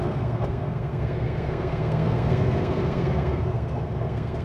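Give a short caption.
Kenworth W900L semi truck's diesel engine running under way, a steady low drone with road noise that swells and eases a little as the truck gets moving.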